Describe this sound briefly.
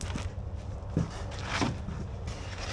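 Cardboard box and styrofoam packing pieces being rummaged through and lifted out: scattered scrapes, rustles and a few sharp knocks over a low steady rumble.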